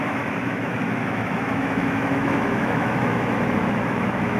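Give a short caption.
Heavy diesel trucks and a minibus climbing a hairpin bend, engines running under load with a steady rumble and a faint whine that drifts in pitch.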